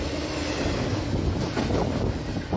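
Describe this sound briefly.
Double-stack intermodal container well cars of a freight train rolling past close by: a loud, steady rumble of steel wheels on rail, with irregular clanks and knocks from the wheels and car bodies.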